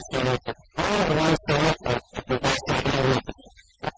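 A man speaking into a microphone in short phrases.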